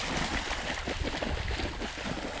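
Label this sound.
dog splashing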